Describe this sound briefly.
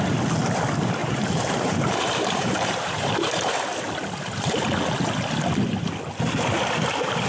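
Small wind-driven waves lapping and splashing on the sandy shore of a mountain lough, with gusty wind buffeting the microphone.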